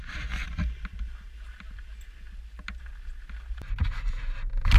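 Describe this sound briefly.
Wooden sled runners hissing and scraping over packed snow while being towed, with wind buffeting the helmet camera's microphone.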